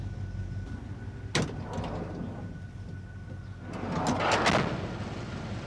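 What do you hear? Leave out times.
A van's engine running steadily at idle.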